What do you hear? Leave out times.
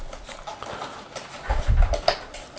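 Cardboard packaging being handled as a box is opened and its tray lifted out: scattered rustles and clicks.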